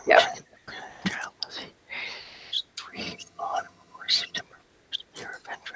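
Speech only: a short spoken "yep", then faint whispering and small scattered clicks.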